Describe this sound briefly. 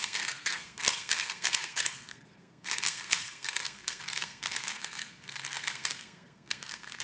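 A brand-new MoFang JiaoShi mini 3x3 speed cube (50 mm) being turned fast by hand: rapid plastic clicking and clacking as the layers snap round.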